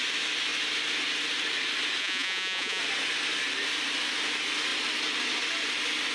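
Electric wheat flour mill (chakki pulveriser) running, grinding grain with a loud, steady rushing noise over a low, even hum.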